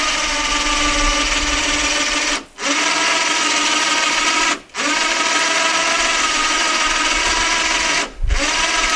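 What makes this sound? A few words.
electric hoist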